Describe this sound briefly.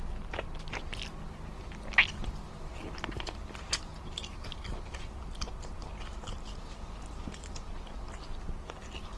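Close-miked eating sounds as a person chews boiled chicken and rice by hand: wet chewing with frequent short lip smacks and clicks, and a few louder smacks scattered through.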